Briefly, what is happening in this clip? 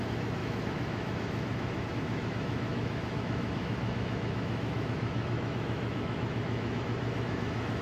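Steady, low engine drone with an even hum and a rushing noise over it, unchanging throughout.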